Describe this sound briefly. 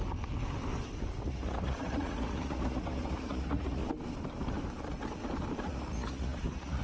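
Wind buffeting an action camera's microphone on a fast e-mountain-bike trail run, with tyres rumbling over the dirt and the bike rattling over bumps in many short knocks.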